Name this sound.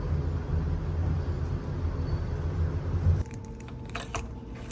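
keys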